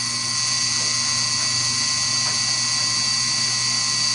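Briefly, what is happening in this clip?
Steady electrical hum with a few faint high whining tones above it, unchanging.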